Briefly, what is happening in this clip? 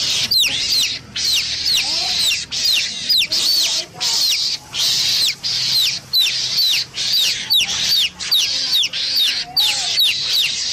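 Mongoose (garangan) lure call.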